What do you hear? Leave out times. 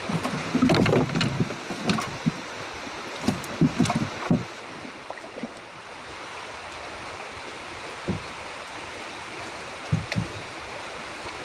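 Knocks and thumps against a wooden boat as the angler shifts and handles his gear.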